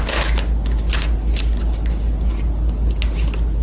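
Tarot cards being handled: a few brief card clicks and rustles as the deck is worked and a card is drawn out, over a steady low hum.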